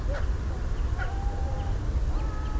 urchins wood, ryedale district ... - horses and hounds ...
horses and hounds ... parabolic ... bird calls ... pied wagtail ... linnet ... crow ... red-legged partridge ...
England, UK, 30 September